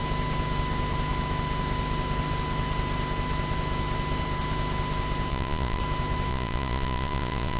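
Steady electrical hum with a thin, constant high whine over faint hiss, unchanging throughout; no distinct event is heard.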